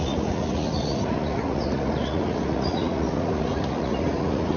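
Steady rushing of river rapids, with a few short bird chirps above it.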